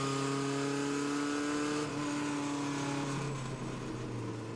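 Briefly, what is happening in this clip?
Chevy LUV race truck's engine heard from inside the cabin, revving under load as the truck laps the track.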